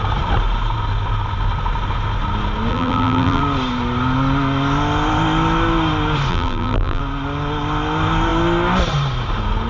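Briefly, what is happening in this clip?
Can-Am side-by-side engine heard from inside the cab under racing throttle, its pitch climbing in repeated runs down the straights and dropping off sharply each time the throttle is lifted for a corner.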